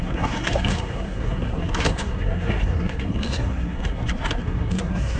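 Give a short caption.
Water lapping and slapping against the hull of a small outrigger boat over a steady low rumble of wind and sea, with scattered small knocks.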